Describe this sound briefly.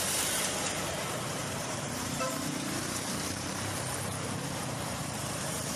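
Steady road and traffic noise, loud and continuous.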